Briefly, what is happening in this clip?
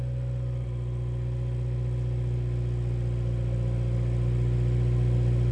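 Subaru WRX's turbocharged 2.0-litre flat-four idling through its quad-tip exhaust, a steady drone.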